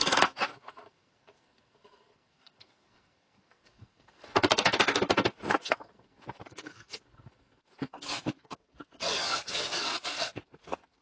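Bursts of rapid knocking and scraping on plywood: a wooden mallet beating glued dowels and the joint of a plywood wheel blank, along with sandpaper rubbing the wood. The loudest burst comes about four seconds in, with shorter scratchy bursts later.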